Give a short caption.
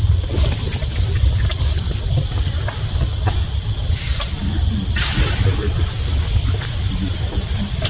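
Outdoor forest ambience: a steady high-pitched whine over a low rumble.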